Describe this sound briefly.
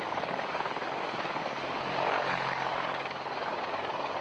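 Apache AH1 attack helicopter flying display manoeuvres, its main rotor and twin turboshaft engines running.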